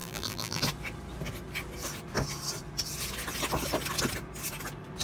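A utensil stirring sugar and egg in a stainless steel mixing bowl: gritty scraping against the metal with many small clicks, and two sharper knocks, about two and a half and nearly four seconds in.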